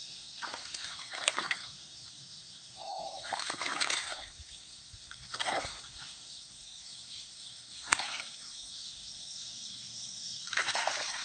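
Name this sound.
fish splash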